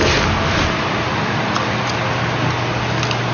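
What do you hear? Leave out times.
A few faint, short clicks of small hard parts being handled over a steady low hum.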